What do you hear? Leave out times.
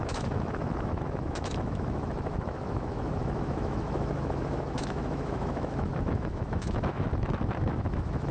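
Helicopter running steadily overhead.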